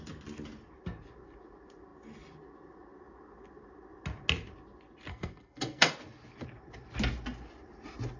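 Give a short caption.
Scattered clicks and knocks of handling.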